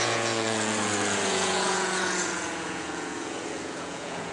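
Silence Twister aerobatic plane's piston engine and propeller running hard, the note falling steadily in pitch as it passes and climbs away. It gets quieter about two and a half seconds in.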